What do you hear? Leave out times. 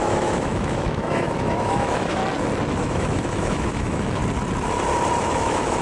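Go-kart engine running under load on track, its pitch rising and falling as the throttle is worked through the corners, with a steady rush of noise underneath.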